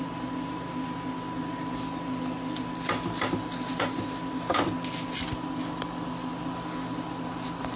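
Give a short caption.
Shredded iceberg lettuce handled by fingers in a foam tray: scattered soft crackles and rustles, in short clusters, over a steady low hum.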